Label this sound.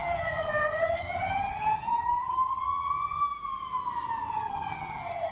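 siren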